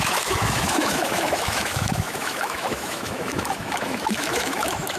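Shallow seawater splashing and sloshing around a person who lies back to float, with small irregular splashes.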